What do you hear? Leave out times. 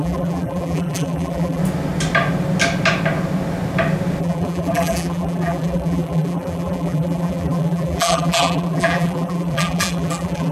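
Sharp metal clicks and clinks from a hand wrench and socket tightening bolts on an aluminium cylinder head.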